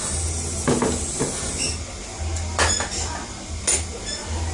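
Small canister gas torch hissing as it heats an aluminium motorcycle engine crankcase, cutting out a little before two seconds. Then a few metallic clinks as parts are handled, the two loudest near three and four seconds in, ringing briefly.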